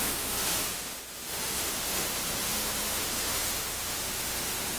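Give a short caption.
Loud, steady static-like hiss covering the whole range from low to high.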